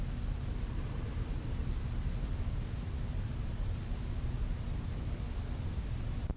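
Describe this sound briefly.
Steady rushing noise of moving air, strongest in the low end.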